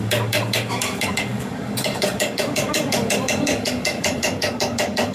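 Rapid, even light hammer taps on a steel drive shaft yoke, about five to six sharp metallic clicks a second, quickening slightly partway through.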